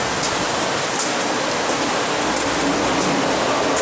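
Steady background hiss, with a few faint ticks scattered through it.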